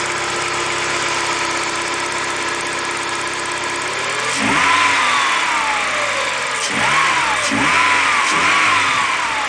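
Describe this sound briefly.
Peugeot 406 coupé engine breathing through a K&N Apollo open intake filter, idling steadily.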